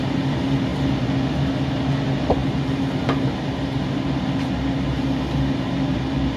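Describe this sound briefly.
A steady low mechanical hum at two constant pitches, with faint scattered clicks and squelches from orange halves being pressed and twisted on a plastic hand reamer juicer.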